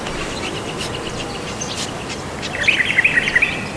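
A bird gives a quick run of short, high chirps for about a second, starting a little under three seconds in, over a steady background of wind noise.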